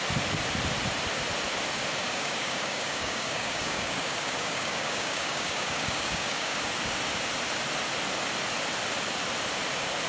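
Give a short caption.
The Friaren (Suitor) waterfall in a Norwegian fjord, heard up close: a steady, even rush of falling water.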